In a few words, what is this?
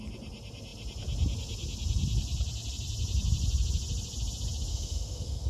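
insect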